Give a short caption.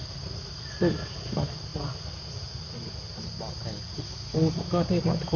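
Steady high-pitched insect drone.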